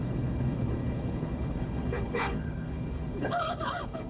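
Low, steady drone of a bus engine and road noise while on the move. About two seconds in, a vehicle horn gives one short toot.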